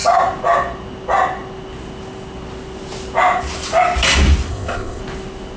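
Dog barking outside, heard through open doors and windows: a few barks in the first second and a half, then a quicker run of barks from about three to five seconds in, the loudest about four seconds in.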